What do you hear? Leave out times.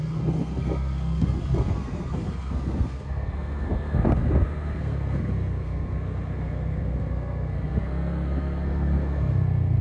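Motor scooter running along a road with two riders aboard, its engine and road noise steady and loud.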